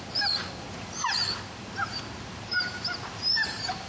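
A Malinois-cross dog whining and yelping in short, high-pitched calls, about seven in quick succession.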